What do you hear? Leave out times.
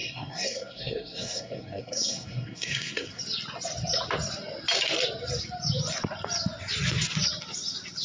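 Small birds chirping over and over in short, high notes. Scattered sharp clicks and knocks come from hands working on a motorcycle engine's exposed clutch.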